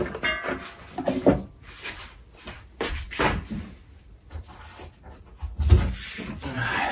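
Irregular scraping, rubbing and knocking of hands and tools on a Tesla ARM 9408 loudspeaker being taken apart to reach its voice coil, with a longer scrape near the end.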